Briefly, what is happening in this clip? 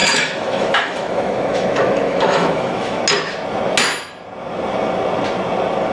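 Hammer blows on a red-hot steel hatchet head clamped in a bench vise.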